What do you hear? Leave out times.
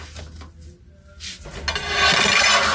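Clothes and hangers being handled on a display rack: scattered clicks and knocks, and rubbing, scraping swells.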